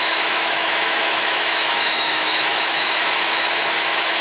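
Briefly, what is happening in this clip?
Benchtop belt sander running at a steady speed while a small wooden block is beveled on its belt. A steady motor hum with a high whine, its pitch dipping slightly a few times.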